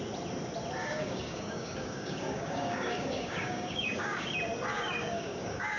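Crows cawing several times, with quick higher-pitched chirps in between. A steady low tone comes in near the end.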